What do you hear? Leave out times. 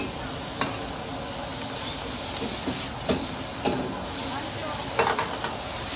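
Food sizzling in a hot wok during stir-frying, with a metal ladle scraping and stirring. Repeated sharp clacks of the ladle striking the wok are heard throughout.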